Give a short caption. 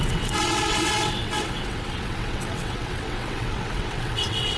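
Background traffic rumble with vehicle horns honking several times.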